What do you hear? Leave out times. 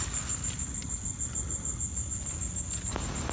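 Crickets trilling in a steady, high-pitched night chorus, with faint ticks and clicks throughout.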